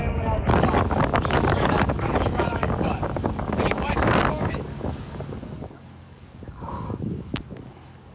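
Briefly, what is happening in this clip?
Wind buffeting the microphone over the steady running of a motorboat's engine.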